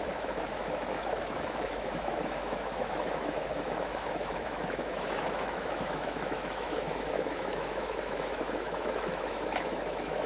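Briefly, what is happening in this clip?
Water swirling and rushing steadily in a whirlpool, with a few faint light clicks.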